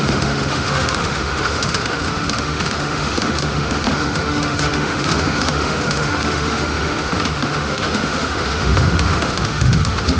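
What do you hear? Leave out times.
Heavy rain pelting a car's windshield and roof, heard from inside the cabin over the car's steady low hum.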